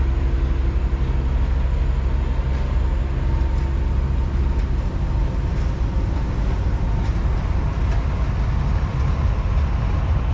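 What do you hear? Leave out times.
Diesel train engine running close by.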